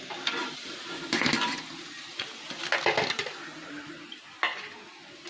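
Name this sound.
skimmer and plate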